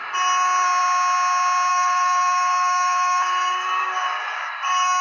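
Locomotive horn played by the HO scale WAP4 model's ESU LokSound sound decoder. One long steady blast shifts slightly in pitch about three seconds in and stops briefly, then the horn sounds again near the end.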